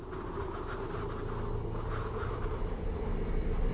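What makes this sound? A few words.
rumble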